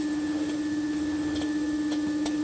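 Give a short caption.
High-speed automatic band saw maxi roll paper cutting machine running with a steady, loud hum.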